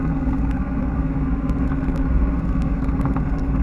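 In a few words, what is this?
outboard motor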